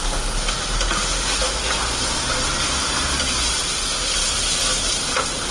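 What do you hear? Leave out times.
Sliced kabanos sausage sizzling in a frying pan on a portable gas stove.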